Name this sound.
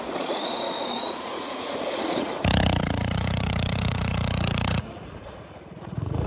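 small engine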